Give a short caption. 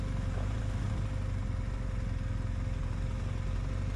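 An engine idling steadily at an even speed, with no revving.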